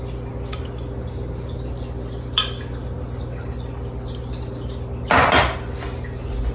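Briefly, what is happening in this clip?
Metal measuring spoon working water out of a glass measuring cup into a muffin tin: mostly quiet.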